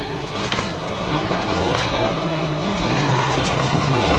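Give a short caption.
Scania N94UD OmniDekka double-decker bus's nine-litre five-cylinder diesel engine being driven hard, heard from the upper deck.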